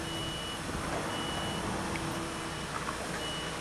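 Gimaex aerial ladder fire engine's warning beeper sounding a high beep about once a second, over the truck's engine running.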